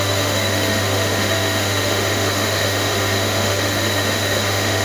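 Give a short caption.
A few faint clicks as a small drill bit is fitted in the chuck.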